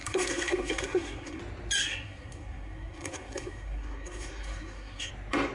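Caged budgerigars calling: a cluster of sharp squawks near the start, a falling chirp about two seconds in, a few shorter calls, and another loud squawk near the end.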